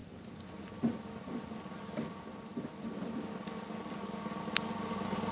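Insects trilling: one steady, unbroken high-pitched note, with a single sharp click about five seconds in.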